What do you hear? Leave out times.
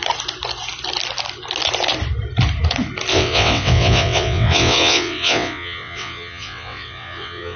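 Tissue paper crinkling and clear plastic coin capsules clicking against one another as coins are handled in a plastic tub.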